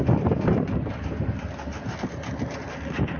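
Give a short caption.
A bus driving at speed, heard from inside through the open window: engine running under loud road and wind noise, with many short rattles from the bus body throughout.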